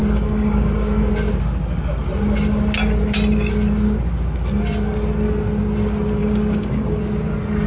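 Two light clinks of tableware about three seconds in, over a steady low hum that drops out briefly and comes back a few times.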